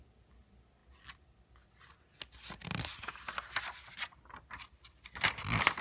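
Paper pages of a book being turned and handled: rustling and sliding paper with small clicks, loudest about two and a half seconds in and again near the end.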